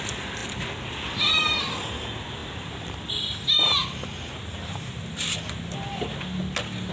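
Goat bleating three times, short high-pitched calls about two seconds apart, the last one falling in pitch. A sharp click comes near the end.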